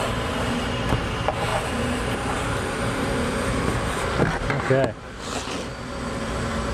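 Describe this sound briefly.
Steady hum of shop ventilation, with a few light taps and scrapes as a formed steel panel is handled and checked against a template on a wooden workbench.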